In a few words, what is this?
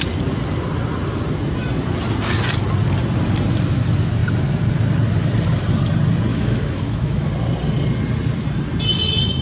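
ambient rumble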